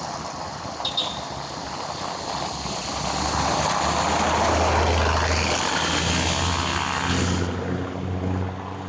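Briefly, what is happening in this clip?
Suzuki Satria FU single-cylinder four-stroke, bored out to 155cc and fitted with a Three L aftermarket muffler, making high-speed passes.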